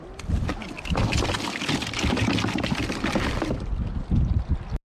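Water sloshing in a foam cooler of live crabs as it is handled, with a dense patter of clicks and scrapes that is busiest in the middle.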